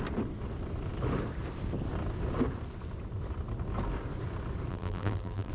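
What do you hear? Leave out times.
Steady low rumbling noise of wind buffeting the microphone on a fishing boat.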